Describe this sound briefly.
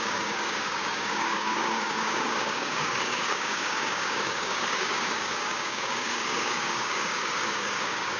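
O-gauge Lionel model freight train running on three-rail track behind the 736 steam locomotive, a steady, even noise of metal wheels rolling on the rails and the locomotive's motor, with no pauses.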